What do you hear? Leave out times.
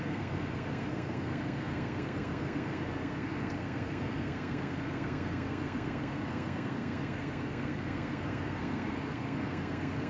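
Loud, steady machinery noise with a constant low hum that does not change throughout.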